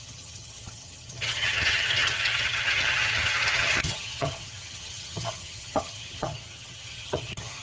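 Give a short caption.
Chopped tomatoes sizzling in a hot frying pan.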